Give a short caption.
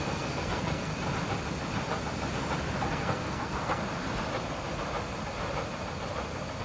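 Achenseebahn steam rack-railway train, locomotive and carriage, rolling along the rack track with a steady clatter of wheels and running gear, the sound fading as it draws away.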